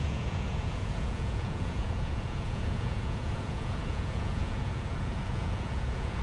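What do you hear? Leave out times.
A truck driving along: the engine and road noise make a steady low drone.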